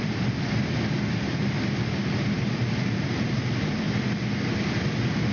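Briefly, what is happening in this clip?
Steady cabin noise of a Boeing 787-8 in flight, heard from a window seat: the low, even drone of airflow and its Rolls-Royce Trent 1000 turbofans, with a faint steady hum.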